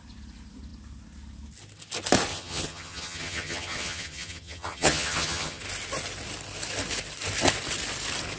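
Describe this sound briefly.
Close-up rustling and crunching of leafy mustard greens being picked by hand, with sharp snaps as stalks and leaves break off.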